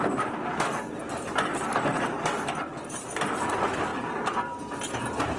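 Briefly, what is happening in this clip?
Workshop machinery running with a steady, dense clatter of many small knocks.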